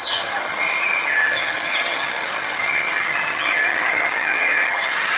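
Several songbirds chirping and singing short whistled phrases and trills, clustered just after the start and again a second or so before the end, over a steady background hiss.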